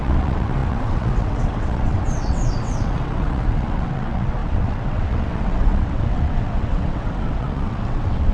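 Steady low rumble of city street ambience, with traffic noise. About two seconds in, a small bird gives three quick, high, falling chirps.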